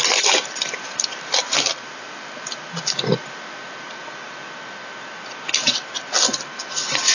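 Trading cards and foil card-pack wrappers being handled: a cluster of quick clicks, snaps and crinkles, a quiet stretch of a few seconds, then another cluster of clicks.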